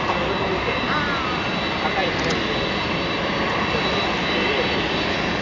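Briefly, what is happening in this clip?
Boeing 747-400 airliner's turbines running during pushback, a steady high whine over a broad even rumble.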